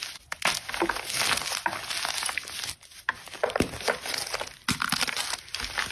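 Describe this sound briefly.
Blocks of dyed gym chalk crushed and crumbled between the fingers: irregular crisp cracks and crunches over a soft, powdery crumbling.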